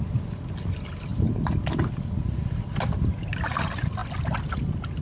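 Hands sloshing and scooping through shallow muddy water as they grab at trapped fish, with a few sharp slaps and splashes, the loudest about two and a half seconds in.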